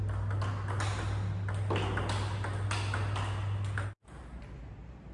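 A table tennis rally: the ball clicks sharply off bats and table, about two hits a second. The hits break off with a brief dropout about four seconds in, then resume more faintly.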